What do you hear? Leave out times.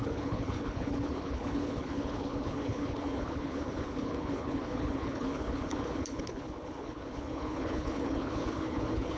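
Bicycle riding along an asphalt path: steady tyre and wind noise with a faint low hum underneath.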